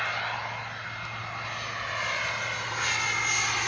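Small jet aircraft on low final approach, its turbofan engines giving a steady high whine over a rushing noise that grows louder as it comes closer.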